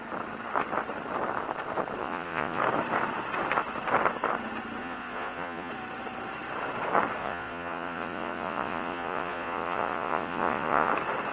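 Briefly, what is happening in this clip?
BMW HP2 Enduro's boxer-twin engine running as the bike rides along a bumpy dirt track, with frequent knocks and rattles as it goes over ruts.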